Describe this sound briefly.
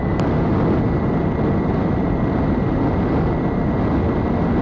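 Twin electric motors and propellers of an Eachine Airloader RC plane running steadily at cruise throttle in flight, under a heavy rush of wind.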